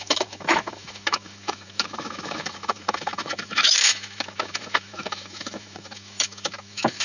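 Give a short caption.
Irregular clicks, taps and short scrapes of a screwdriver and hands working a plastic car headlight housing and its parts.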